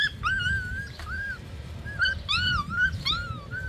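A puppy whining in a run of short, high-pitched whimpers, some rising and falling in pitch, in two bunches with a brief pause between.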